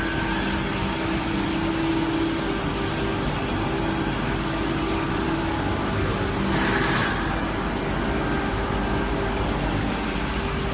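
Steady machinery noise of a pulp-moulding shoe tree production line: a constant hum under a hiss, with a brief louder hiss about six and a half seconds in.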